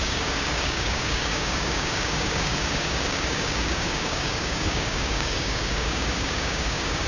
Domaine du Buttet, Le Bourget-du-Lac, France - Sous l'averse
A l'abri sous les feuillages, grosse averse, quelques coups de tonnerre.
France métropolitaine, France, 20 May